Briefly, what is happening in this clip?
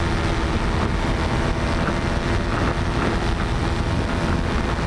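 Paramotor engine and propeller running steadily in flight, with wind on the microphone.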